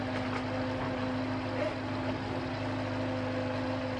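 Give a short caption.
Engine of a compact tracked limited-access drill rig running steadily and close by as the rig travels down a ramp.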